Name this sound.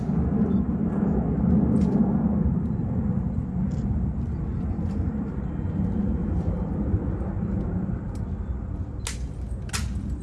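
airplane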